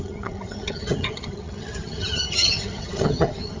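Bricks set down one at a time on wire mesh over garden soil: a soft thud with a little scrape about a second in, and another a little after three seconds in. A bird chirps briefly between them.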